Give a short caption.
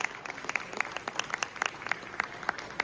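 Audience applauding.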